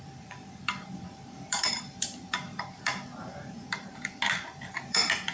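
A metal spoon stirring a thick yogurt and chilli marinade in a glass bowl, clinking against the glass in irregular ticks, with the loudest strike about five seconds in.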